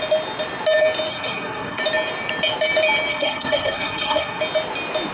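Bells on walking water buffaloes clanking irregularly, many quick ringing strikes one after another.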